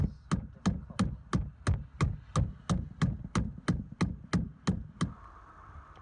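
Battery cable terminal clamp being tapped down onto a new car battery's post with a hand tool: a steady series of sharp knocks, about three a second, that stops about four and a half seconds in.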